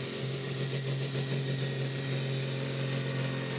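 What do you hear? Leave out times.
Fendt pulling tractor's diesel engine running flat out as it hauls the weight sled, a loud steady drone.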